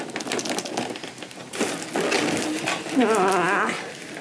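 A cardboard box shaken out upside down, its plastic-bagged contents rustling and crinkling as they fall. About three seconds in, a short wavering sound like a voice.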